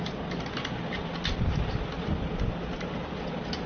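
Light, scattered clicks and scrapes of a small screwdriver working the terminal screws on a clothes iron's plastic terminal block, the sharpest tick about one and a half seconds in.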